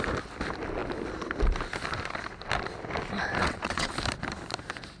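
Irregular rustling, crinkling and scraping with many small clicks, from someone crawling and shifting about in a crawl space under a house.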